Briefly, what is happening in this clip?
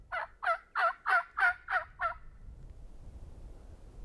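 Wild turkey yelping.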